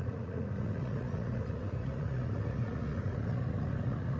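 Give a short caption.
Radio-controlled excavator's motors running with a steady hum as it digs and swings its boom.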